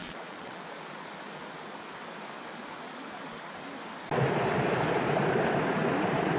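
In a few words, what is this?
stream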